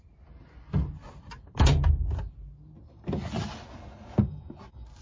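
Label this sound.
washing machine door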